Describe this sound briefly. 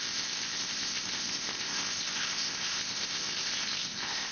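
A homemade burger patty frying in hot oil in a nonstick skillet: a steady, dense sizzle with fine crackling throughout.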